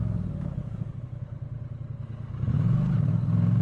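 Triumph Bonneville T100's parallel-twin engine on the move. It dies down to a quieter rumble for a couple of seconds, then pulls strongly again from near three seconds in, the revs rising.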